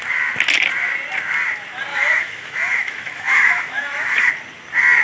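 Crows cawing over and over, about eight short caws in a row, with two sharp clicks, one about half a second in and one about four seconds in.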